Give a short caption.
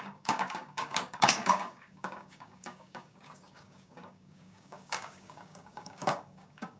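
Dog's nose and paws knocking and shifting the top of a round treat-puzzle board.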